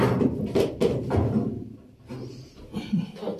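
Low talk with a couple of sharp knocks about half a second in, as a heavy metal wood stove is shifted and shimmed level on its feet.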